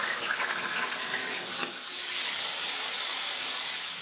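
CNC plasma cutter on an Avid CNC Pro4896 table cutting sheet metal: the torch gives a steady hiss that dips briefly about two seconds in.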